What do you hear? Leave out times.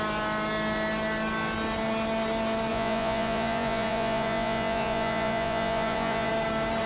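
Race-prepared Honda four-cylinder engine of a Honda Challenge H4 race car, heard from inside the cabin, running hard at high revs.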